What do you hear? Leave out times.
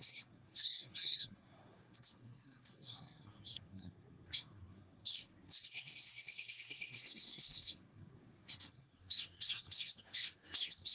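Olive-backed sunbird (sogok ontong) singing.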